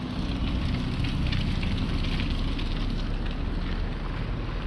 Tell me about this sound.
Sound effects > Vehicles
old opel astra
Sound of a combustion engine car passing, captured in a parking lot in Hervanta in December. Captured with the built-in microphone of the OnePlus Nord 4.
Car, field-recording, Tampere